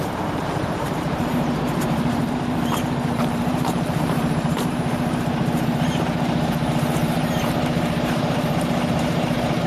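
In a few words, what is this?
bus engine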